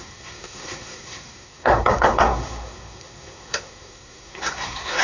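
Knuckles knocking on a door: a quick run of several knocks about one and a half seconds in.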